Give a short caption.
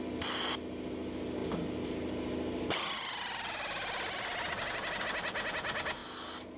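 Pneumatic sheet-metal cutter running as it cuts through the steel of a truck's rusted quarter panel, in long runs with brief stops.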